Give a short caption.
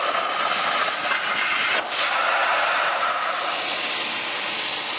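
Hypertherm Powermax plasma cutter on a CNC table, its arc hissing steadily as it cuts quarter-inch metal plate.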